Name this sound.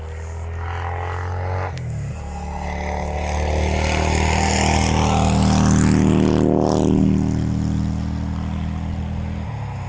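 vehicle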